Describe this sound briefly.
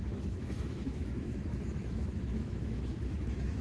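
Freight train's covered hopper cars rolling past close by: a steady low rumble of steel wheels on rail.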